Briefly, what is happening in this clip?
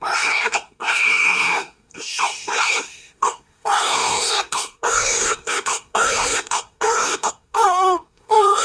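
Newborn baby crying.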